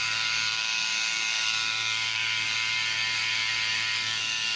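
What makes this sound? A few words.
hair clipper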